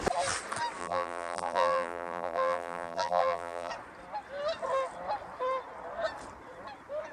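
A small flock of geese honking as they fly over, a dozen or so short honks from several birds, some overlapping, going on through the whole stretch.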